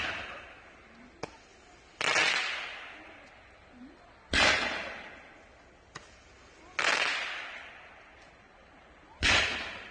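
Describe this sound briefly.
Roman candles firing.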